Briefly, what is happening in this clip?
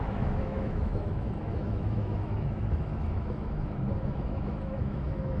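A boat motor running steadily under a low rumble of wind and water noise.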